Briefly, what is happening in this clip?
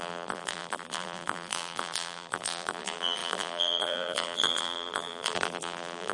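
Table tennis balls clicking off paddles and tables in quick, irregular rallies, from this table and neighbouring ones, with brief high squeaks in the later part.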